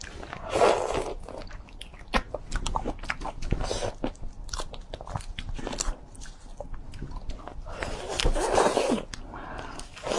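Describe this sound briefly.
Close-miked eating of raw marinated prawns: shells cracking and crunching between the teeth, with wet chewing.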